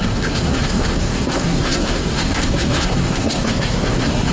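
Black Sharpie felt-tip marker writing on paper: many short, faint strokes of the tip scratching across the sheet as letters and characters are written.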